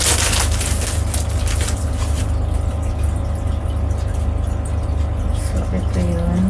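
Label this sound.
plastic packaging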